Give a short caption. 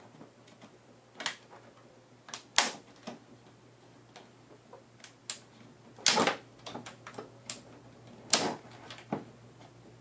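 Plastic LCD bezel of an Acer Aspire One netbook being pried off by hand, its snap clips popping free in sharp, irregular clicks, about a dozen over the stretch.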